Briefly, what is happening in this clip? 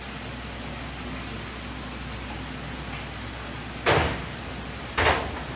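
Kitchen cookware and ceramic bowls being handled: scattered clinks and knocks of metal and crockery.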